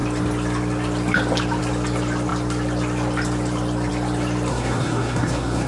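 Aquarium water dripping and trickling over a steady low electrical hum from the tank's equipment, with a single sharp tap about one and a half seconds in.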